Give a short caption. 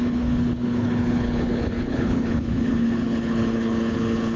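Inline-four engine of a 2003 Kawasaki ZX-6R 636 motorcycle running steadily at cruising speed.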